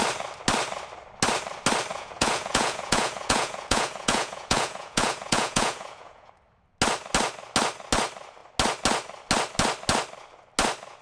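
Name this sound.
pistol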